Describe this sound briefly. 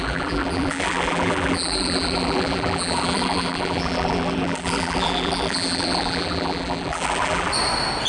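Doubles badminton rally in a large echoing hall.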